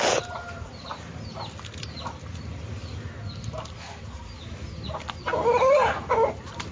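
Chicken clucking, loudest about five and a half seconds in. A short rustling burst comes under half a second in, and small bird chirps sound throughout.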